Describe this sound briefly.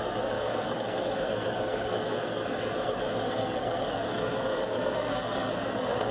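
Scania P94D220 truck's diesel engine idling steadily.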